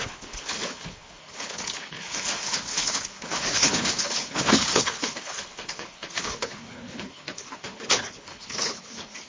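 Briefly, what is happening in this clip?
Irregular clicks, knocks and scraping of hands-on work, with a few louder sharp knocks scattered through.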